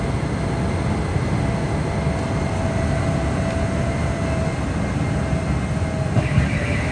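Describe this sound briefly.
Airliner jet engines and airflow heard from inside the cabin during the initial climb after takeoff: a steady low rumble with a faint wavering engine whine.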